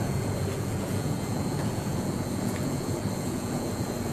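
Steady low rumbling background noise with a few faint light clicks, without speech.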